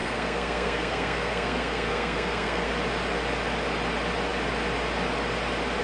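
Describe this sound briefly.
Steady hiss with a faint steady hum, constant room background noise.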